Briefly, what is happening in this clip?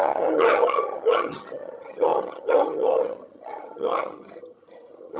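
A dog vocalizing close by.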